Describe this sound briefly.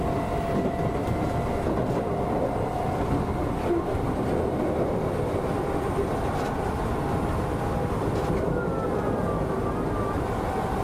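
Keisei 3400 series electric train running, heard from on board: steady rolling rumble with a traction-motor whine that climbs slowly in pitch as the train gains speed, and occasional clicks from the wheels.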